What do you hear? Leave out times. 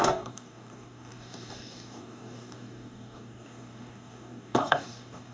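Hand work on a small wooden model wheel: round wooden toothpicks being pushed into the hub holes and trimmed off with a small blade. It comes as short bouts of scraping and rubbing on wood, broken by several sharp clicks and knocks on a plastic cutting board, over a faint steady low hum.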